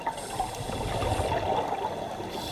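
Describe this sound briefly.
Scuba diver breathing through a regulator underwater.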